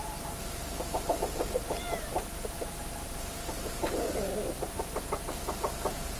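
Roosters clucking in two runs of short, quick clucks, with a brief high chirping call about two seconds in.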